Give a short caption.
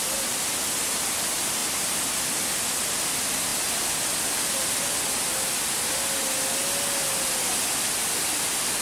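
Whitewater river rapids: water rushing steadily over rocks, an even, unbroken rush.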